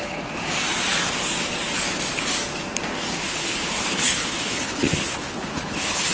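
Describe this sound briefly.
Chalkboard eraser rubbing across a blackboard in repeated wiping strokes, a quiet scrubbing hiss.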